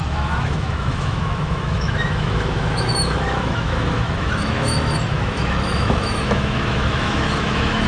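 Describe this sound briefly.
Busy market ambience: a steady low rumble under the chatter of many background voices.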